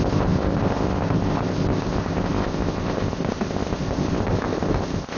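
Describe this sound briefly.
Motorboat engine running steadily under way, with wind buffeting the microphone.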